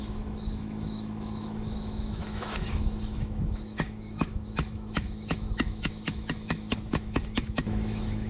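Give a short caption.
A wooden baton knocking on the spine of a Belmont Yamato BM-164 stainless field knife to drive it down through a split of firewood. The sharp knocks come in two runs.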